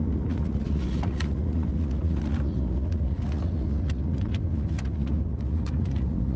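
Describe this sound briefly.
Steady low drone of road and engine noise inside the cabin of a moving car, with scattered light clicks and taps throughout.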